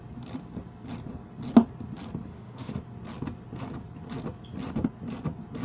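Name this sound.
ratchet wrench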